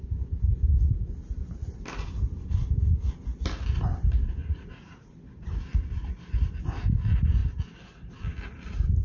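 Hands rubbing, pushing and handling a fabric purse on a desk while it is turned right side out: irregular rustling and dull bumps, with a few sharp clicks and a louder bump about six and a half seconds in.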